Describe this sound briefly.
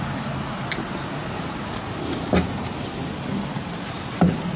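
Crickets chirring in a steady high-pitched drone.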